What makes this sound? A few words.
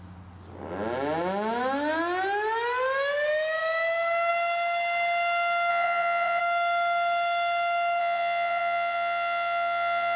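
fire siren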